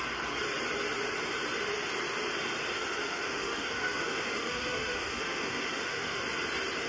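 AGARO HD1120 2000-watt professional hair dryer switched on at full fan speed, running with a steady rush of air.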